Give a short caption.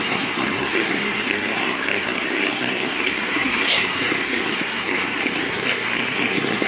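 Tabby kitten purring steadily as it is stroked by hand, with a few brief clicks now and then.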